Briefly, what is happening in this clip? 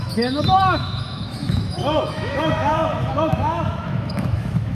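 Basketball game in a big gym: the ball bouncing on the hardwood floor, sneakers squeaking, and players and spectators calling out, all echoing in the hall.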